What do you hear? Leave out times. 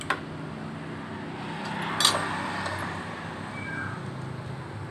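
Small metallic clicks and clinks of hand tools and bolts while the CVT cover on a Yamaha Soul GT scooter is being unbolted.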